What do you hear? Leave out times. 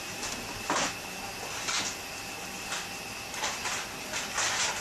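Black marker scribbling on a white drawing board while colouring in.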